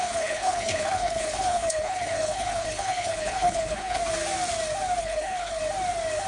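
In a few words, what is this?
siren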